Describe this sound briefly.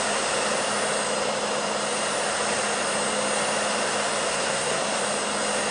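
Hair dryer running steadily: an unbroken rush of blown air with a steady low motor hum underneath.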